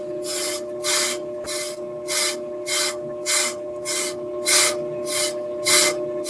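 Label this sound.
brake lathe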